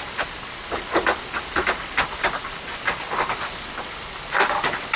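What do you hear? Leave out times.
Model railway train running on the track.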